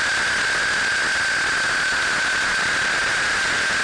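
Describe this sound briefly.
T-Rex 600 RC helicopter in flight, heard from its own landing skid: very loud, distorted rotor and drivetrain noise with a steady high whine.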